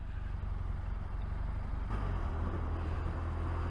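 Touring motorcycle engine running steadily underway, with wind and tyre noise on a wet road; about two seconds in the tone of the drone shifts and the hiss grows.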